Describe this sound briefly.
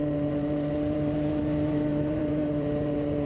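Glow engine of an Avistar .40 RC model airplane running hard at a steady pitch, heard close up from just behind the engine during takeoff and climb-out.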